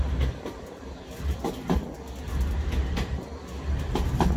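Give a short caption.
Park ride train running along its narrow track.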